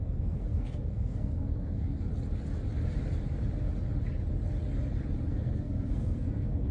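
Low, steady rumble of a large container ship under way close by, its engine and hull pushing through the water.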